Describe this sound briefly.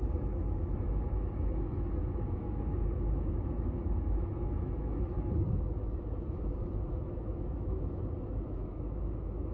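Road noise inside a moving car's cabin: a steady low rumble of engine and tyres.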